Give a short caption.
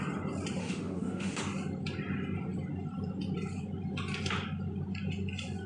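Disposable gloves being pulled on and tugged over the cuffs of a plastic gown: rubbery stretching and rustling with several sharp snaps, over a steady low hum.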